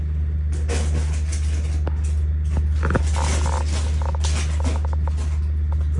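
A steady low hum, with faint scattered clicks and rustles over it.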